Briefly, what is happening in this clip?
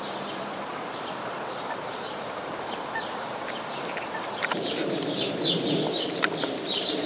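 Outdoor ambience with a steady background hiss and scattered faint chirps of small birds.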